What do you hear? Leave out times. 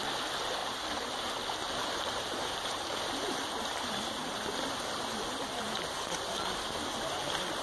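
Steady rushing of running water from a small mountain stream.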